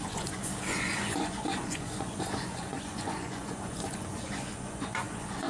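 Eating by hand from a stainless steel plate: fingers mixing and pressing rice against the plate with soft chewing, heard as scattered small clicks and ticks, the sharpest a little before the end.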